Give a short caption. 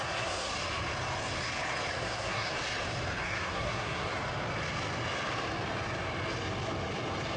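Hawker 800-series business jet's twin rear-mounted Honeywell TFE731 turbofans spooling up for takeoff with a rising whine.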